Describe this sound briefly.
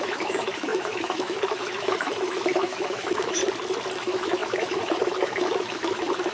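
Small pond waterfall, water falling and splashing steadily into the pond.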